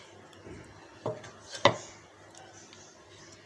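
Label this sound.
bird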